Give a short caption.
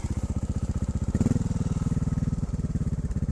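Trial motorcycle engine running at low speed with short throttle blips.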